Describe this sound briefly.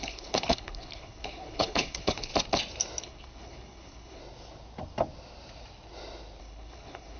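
Airsoft rifle firing rapid full-auto bursts.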